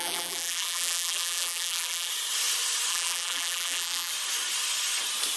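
Dyson Supersonic hair dryer blowing steadily on hair, a smooth even hiss of rushing air.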